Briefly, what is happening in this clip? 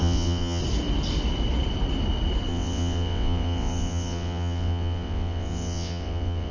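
BTS Skytrain metro train running on the rails with a steady rumble.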